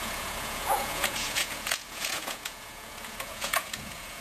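Mobile crane's engine running, easing off about halfway through, with scattered light clicks and knocks from the slung hot tub being handled.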